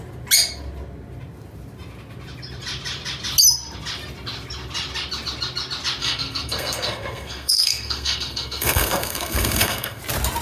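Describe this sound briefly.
Rose-ringed parakeets giving short, shrill screeches.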